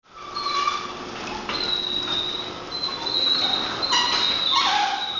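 A bell-like ding rings out and cuts off at the very start. About half a second in, an overhead garage door starts closing, with a noisy rumble and high squeals that shift in pitch as it rolls down its tracks.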